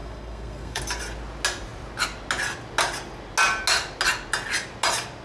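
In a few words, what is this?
dishes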